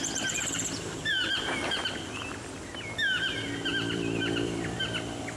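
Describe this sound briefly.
Yellow-throated toucan (chestnut-mandibled form) calling over and over.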